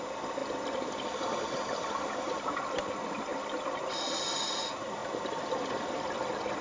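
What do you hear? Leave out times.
Scuba diver breathing through a regulator underwater.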